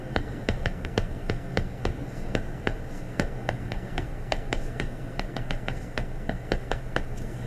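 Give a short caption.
Stylus tip tapping and clicking on a tablet's glass screen during handwriting.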